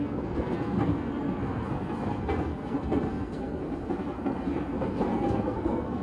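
An electric local train on the JR Takasaki Line running at speed, heard from inside the carriage: a steady rumble of wheels on rails.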